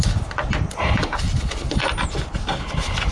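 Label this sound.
plastic clips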